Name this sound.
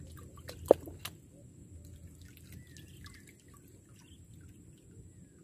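ambience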